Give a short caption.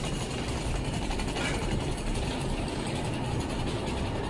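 Sapporo Namboku Line 5000 series rubber-tyred subway train approaching through the tunnel and slowing into the station.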